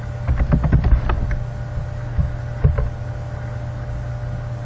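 Clicks from a computer mouse and keyboard: a quick run of clicks in the first second and a half, then two more about two and a half and three seconds in, over a steady low electrical hum.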